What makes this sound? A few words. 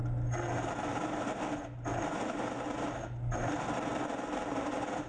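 power tools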